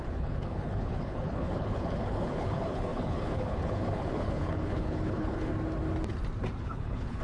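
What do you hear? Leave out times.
Motorhome driving on a winding road, heard from inside the cab: a steady low engine and tyre rumble.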